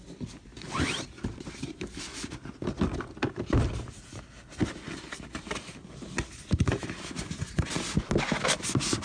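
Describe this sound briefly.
Handling noise as a cardboard product box is turned over and moved: rustling and scraping with a series of sharp knocks.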